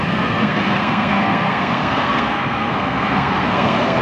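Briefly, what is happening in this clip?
AV-8B Harrier II jump jet's Pegasus turbofan running loud and steady on vectored thrust as the jet hovers and flies slowly, a continuous jet noise that swells slightly now and then.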